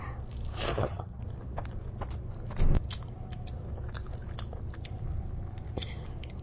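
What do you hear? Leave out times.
Close-miked eating sounds: chewing and mouth sounds of rice and chicken curry eaten by hand, with many small clicks and crunches over a low steady hum.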